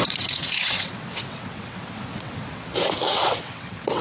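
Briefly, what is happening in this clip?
Meat sizzling in a frying pan on a small gas canister stove.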